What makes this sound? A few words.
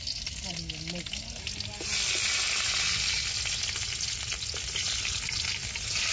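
frying oil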